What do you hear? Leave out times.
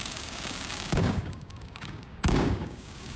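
Fireworks display: aerial shells launching and bursting one after another in sharp bangs.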